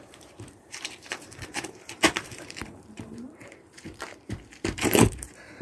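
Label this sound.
handling noise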